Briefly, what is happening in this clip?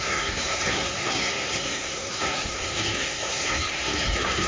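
War-film soundtrack played through a Klipsch Reference Premiere 5.2.4 home-theater system and picked up by a phone's microphone: a steady hiss of rain, with scattered low thumps and faint murmurs.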